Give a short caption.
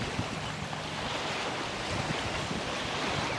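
Wind buffeting the microphone: a steady rushing noise with low rumbling gusts.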